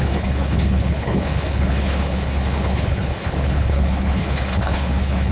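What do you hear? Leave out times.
Kobelco SK50 mini excavator's diesel engine running steadily.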